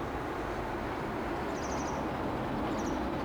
Soundscapes > Urban
Quai de L'agly haut d'escalier vers l'Algy MS Raw - 2025 04 02 08h35 Rivesaltes
Subject : Ambience recording from the top of the stairs at Quai de L'algy. Facing the river. Date YMD : 2025 04 02 Location : Rivesaltes 66600 Pyrénées-Orientales, Occitanie, France. Hardware : Zoom H2N MS RAW mode. Weather : Grey Sky, Little to no wind. Processing : Trimmed and Normalized in Audacity.